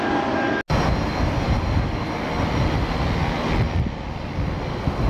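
Airplane engines running: a steady high whine, then the sound cuts out for an instant about a second in, followed by a deep rumble with a faint high whistle.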